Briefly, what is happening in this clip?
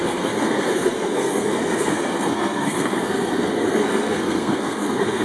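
Freight train cars rolling past at close range: a steady rumble of steel wheels on rail, with scattered sharp clicks.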